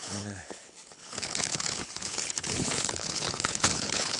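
Clear plastic sheeting of a homemade super shelter crinkling and rustling as it is pushed aside and brushed past, starting about a second in and staying loud and crackly.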